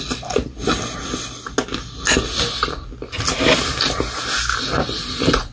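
A person biting into a slice of pizza and chewing it quietly: scattered soft mouth clicks, with one sharper click a little over two seconds in.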